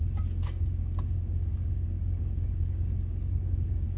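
Steady low drone of a vehicle driving, heard from inside the cabin, with a few faint clicks in the first second or so.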